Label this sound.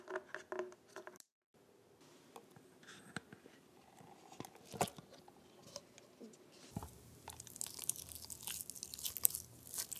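stirring food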